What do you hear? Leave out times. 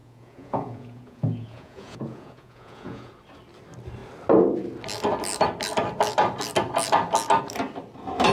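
Cutting torch, most likely a plasma cutter, slicing through a perforated steel guard plate.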